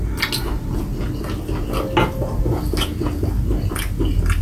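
Soft chewing with a few light clicks and scrapes of a metal spoon against a ceramic bowl as bean sprout rice is stirred and scooped.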